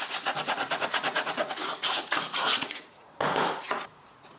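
Hard 3D-printed plastic dust port adapter scraping and rubbing in rapid, even strokes as it is worked to fit a tool's oval dust port, a tight fit. One louder, short scrape comes a little after three seconds in.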